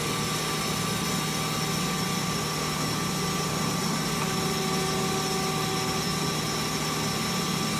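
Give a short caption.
Hyd-Mech S-23A horizontal band saw running and feeding its blade down into steel rectangular tubing: a steady low hum from the drive and hydraulics.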